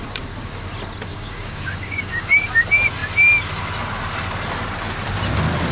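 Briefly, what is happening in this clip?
Engine and road noise of a car heard from inside the cabin while driving.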